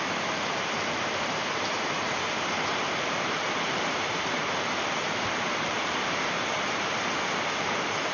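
Heavy rain pouring down: a steady, even hiss of downpour.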